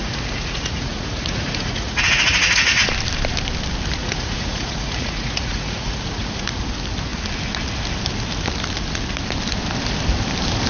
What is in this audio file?
Soundscapes > Nature
Magpies in the Rain
Eurasian magpies calling in the rain recorded in a suburban setting. There are gusts of wind and, occasionally, these cause some wind noise across the mics. Recorded with a Zoom H1essential and Earsight microphones in ORTF arrangement.